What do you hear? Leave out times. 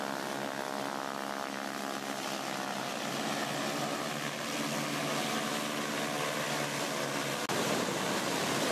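Piston-engine light planes taxiing with propellers turning.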